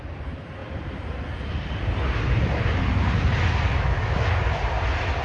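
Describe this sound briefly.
Jet airliner passing low overhead on its landing approach.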